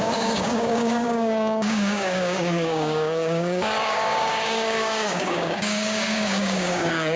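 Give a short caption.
Turbocharged World Rally Car engines revving hard, the pitch dropping and climbing as the cars brake and accelerate through corners.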